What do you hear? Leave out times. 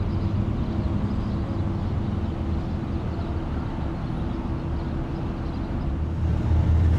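Power-operated fabric soft top of an Aston Martin Virage Volante raising, its drive giving a steady hum over a low rumble.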